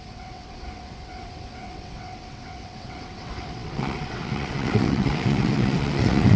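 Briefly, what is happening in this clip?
Japanese level-crossing warning bell ringing in a steady repeating 'kan-kan' while a train approaches and passes.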